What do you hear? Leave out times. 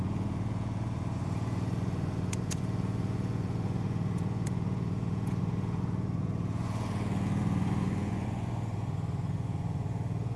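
Lawn tractor's small gasoline engine running steadily.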